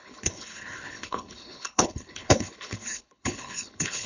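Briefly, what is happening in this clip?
Metal fork clinking and scraping against a stainless steel bowl as food is scooped up, with a handful of sharp clinks scattered through.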